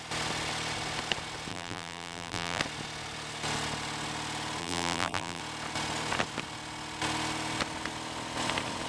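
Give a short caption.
BSA A65 650 cc parallel-twin engine, freshly rebuilt and being run in, pulling away.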